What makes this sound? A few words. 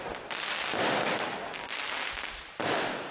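fireworks battery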